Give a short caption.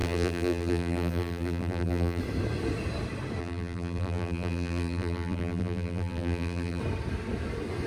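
Double-stack intermodal well cars of a BNSF freight train rolling past close by: a steady rumble of steel wheels on rail, with faint high wheel tones over it.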